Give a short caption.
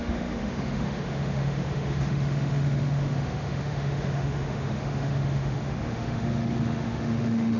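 Motorboat engine running steadily as the boat tows a wakeboarder across the lake.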